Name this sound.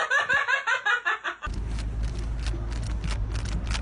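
laughter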